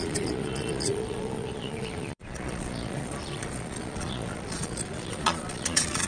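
A small bird chirping in a quick run of high notes that stops about half a second in, over faint outdoor background. A few light clicks near the end.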